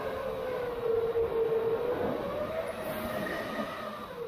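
FPV quadcopter's electric motors and propellers whining in flight, the pitch sagging about a second in, rising again and sagging once more near the end as the throttle changes.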